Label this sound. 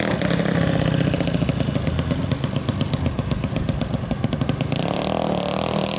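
mini bike engine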